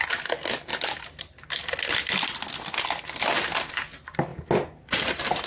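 Clear plastic wrap crinkling in irregular spurts as it is peeled off and crumpled away from a small wooden box, with one sharp knock a little under four and a half seconds in.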